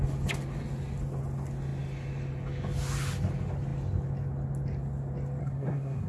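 Steady low engine drone. A brief rushing swish about three seconds in, as the fishing rod is struck to set the hook.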